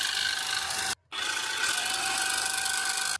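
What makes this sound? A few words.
reciprocating saw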